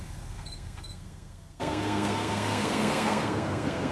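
A faint low hum, then about two seconds in a sudden switch to a louder, steady rushing background noise with a low hum under it.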